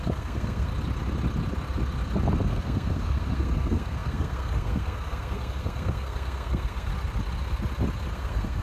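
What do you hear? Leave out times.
Caterpillar 966K wheel loader's diesel engine idling steadily.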